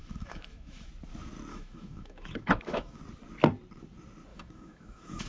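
Footsteps and handling noise with a few sharp clicks, then a steady hiss of noise that starts near the end.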